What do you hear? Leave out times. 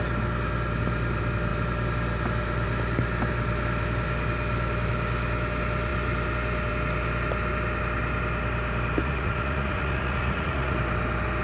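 Steady engine drone and road noise heard from inside the cab of a moving vehicle.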